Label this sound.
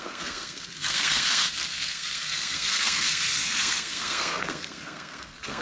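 plastic bag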